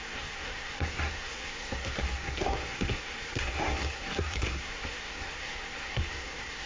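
Several faint, separate clicks and knocks at uneven intervals, the sharpest about a second in and near six seconds, over a faint steady tone.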